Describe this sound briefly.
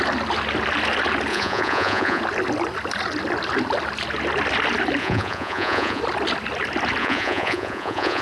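Kayak paddle strokes on calm river water: the blades dip and drip and splash in an uneven patter.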